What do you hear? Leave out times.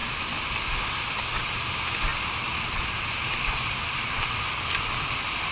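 Steady outdoor background hiss with a low rumble and a few faint, irregular knocks.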